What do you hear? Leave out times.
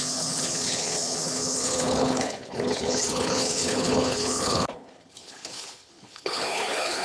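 Stihl gas string trimmer running at high throttle.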